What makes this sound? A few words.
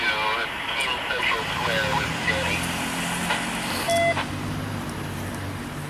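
radio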